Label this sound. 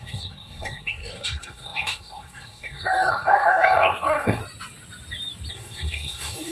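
rooster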